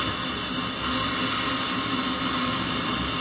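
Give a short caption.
Sandblasting gun in a blast cabinet hissing steadily as abrasive strips the paint off a vintage pressed-steel Tonka toy part.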